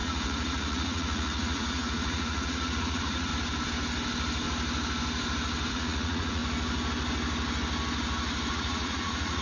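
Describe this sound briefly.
Sawmill band saw running steadily, a constant machine hum with a steady tone, as wooden slabs are fed through the blade.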